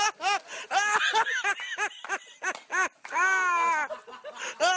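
A person laughing hard in quick, high-pitched bursts of about four or five a second, with one longer drawn-out falling note a little past the middle.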